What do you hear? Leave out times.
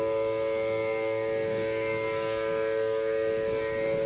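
Federal Signal Thunderbolt 1000T rotating outdoor warning siren sounding a steady tone at full pitch, the two-note chord of its 4/5-port chopper holding without rising or falling.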